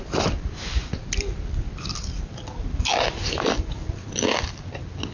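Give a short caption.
Someone chewing crunchy food close to the microphone.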